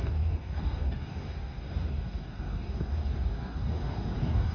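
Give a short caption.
Low rumble of a vehicle travelling over a gravel road, with wind buffeting the microphone.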